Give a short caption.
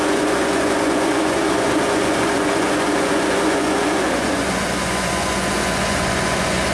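LOVOL 130 combine harvester running steadily with its reversing cooling fan working.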